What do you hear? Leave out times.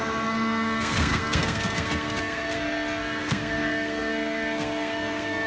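Automatic horizontal hydraulic baler running, its motor and hydraulic pump giving a steady hum of several tones. Two sharp metallic knocks come from the machine.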